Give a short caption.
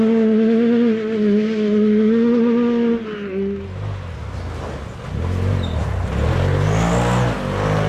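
Off-road rally buggy's engine revving hard on a dirt stage, its pitch climbing and dropping with each gear change.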